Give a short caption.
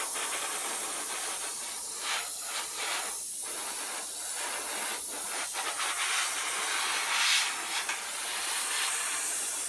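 Iwata airbrush hissing as it sprays paint, in long stretches with short breaks as the trigger is eased.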